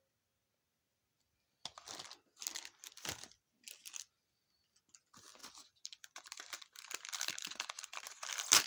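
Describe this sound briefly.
Thin clear plastic packaging crinkling and rustling as hands work it, in three stretches of handling with short pauses between.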